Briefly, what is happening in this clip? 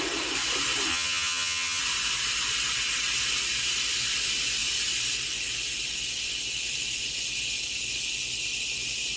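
Hot air rework station blowing a steady hiss of air over a newly placed Tristar IC to reflow its solder.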